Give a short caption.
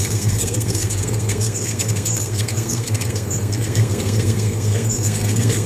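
A crowd of hummingbirds at feeders: a constant scatter of rapid high chip calls and twitters, with quick whirring wing sounds as birds dart close past.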